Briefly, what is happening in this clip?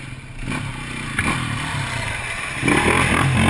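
An off-road motorcycle riding through a shallow river ford, its engine revving with the pitch rising and falling under a broad rush of water and spray.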